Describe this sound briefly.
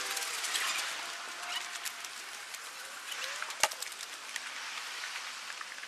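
Outdoor ambience.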